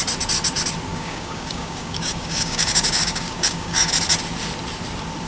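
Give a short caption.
Black felt-tip marker scratching across a large paper pad in short, quick strokes, in repeated clusters as areas are filled in solid black.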